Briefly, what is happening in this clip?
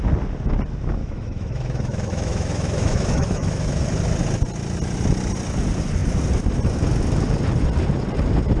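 Go-kart engine running hard at racing speed, heard from onboard the kart, its note holding steady through the lap.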